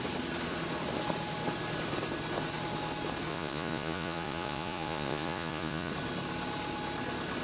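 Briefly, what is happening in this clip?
Piston engine and propeller of a Grumman light single-engine airplane running steadily at low taxi power, a constant droning hum.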